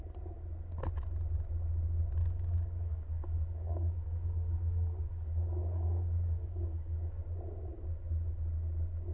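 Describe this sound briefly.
Jet ski engine running steadily under a heavy low rumble.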